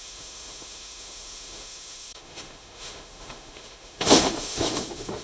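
A big sack of fumed silica being tipped over and laid on its side: rustling and crinkling of the sack, then a loud crumpling thump about four seconds in. Before that there is a steady hiss that stops about two seconds in.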